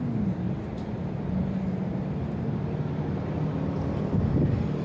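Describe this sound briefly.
Road traffic with a vehicle engine running as a steady hum.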